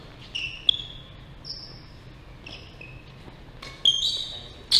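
Court shoes squeaking on a wooden badminton court floor: a string of short high squeaks, some sliding slightly downward, with a sharp knock about a second in and two louder sharp hits near the end.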